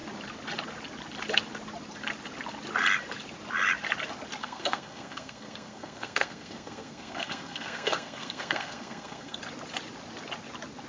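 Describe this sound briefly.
Ducks calling faintly in short, irregular quacks.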